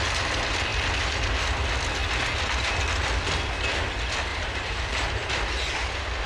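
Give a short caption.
Train of loaded cement hopper wagons rolling past, their wheels clattering rhythmically on the track, the clatter fading steadily as the train moves away.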